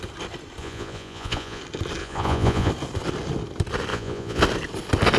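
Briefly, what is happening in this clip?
Footsteps crunching in snow, growing louder as the walker comes up to and passes close by.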